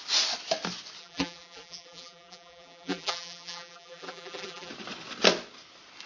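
Cardboard phone packaging being handled: a scraping rustle as the outer sleeve slides off the box, then a few sharp taps and knocks as the stiff black inner box is handled and its lid lifted, the loudest two near the end.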